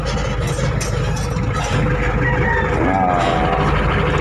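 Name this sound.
car engine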